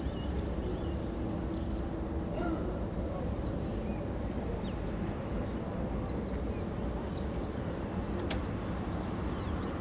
Štítného, Olomouc, Česká republika - birds, summer evening
birds recorded at the balcony on a summer evening
Olomouc-Nová Ulice, Czech Republic, 20 June, 21:00